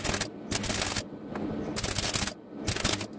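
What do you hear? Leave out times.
MIG welder tack-welding cutlery handles together.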